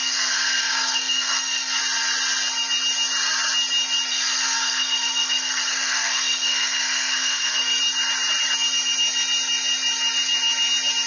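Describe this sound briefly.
Belt grinder motor spinning up.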